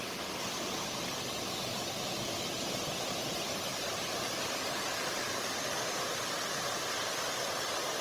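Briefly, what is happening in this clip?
Spring water pouring over small concrete weirs into a channel.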